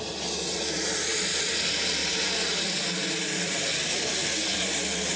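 Single-engine turboprop jump plane, a Cessna Caravan, running on the ground: a loud, steady propeller and engine noise that grows louder about half a second in.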